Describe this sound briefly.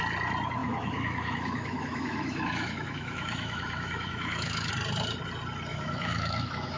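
Diesel tractor engines running and pulling through mud, with scattered clattering from the machinery.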